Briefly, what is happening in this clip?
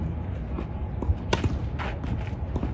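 A tennis ball bounced on a clay court before a serve, a few dull taps.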